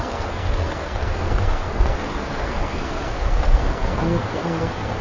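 Steady rain falling, an even hiss, with a low rumble underneath. A faint voice murmurs briefly near the end.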